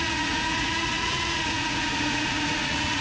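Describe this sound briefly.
FPV quadcopter's motors and propellers whining steadily in a hover, heard from the drone itself.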